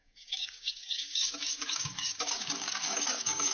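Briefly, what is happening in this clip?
A hand whisk stirring a runny egg mixture in a glass bowl.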